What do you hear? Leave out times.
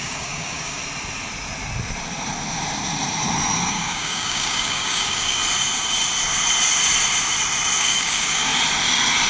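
F/A-18 Hornet jet engines running on the deck.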